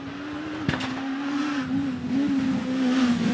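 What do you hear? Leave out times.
Rally car engines at full throttle, the pitch climbing and dropping back with each gearshift. The first car is a Group B Audi Sport quattro E2 with a turbocharged five-cylinder.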